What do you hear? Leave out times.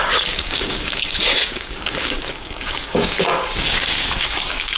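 Close-up eating sounds: wet chewing and lip-smacking, with many small clicks, as braised pork knuckle is chewed. Disposable plastic gloves crinkle as the meat is torn apart by hand.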